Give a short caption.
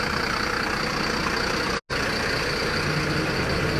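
Fire engine's diesel engine running steadily at idle, heard close up, with a steady rumble.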